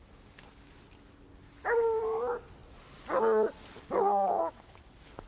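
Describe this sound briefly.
Boar-hunting hound baying: five drawn-out bays.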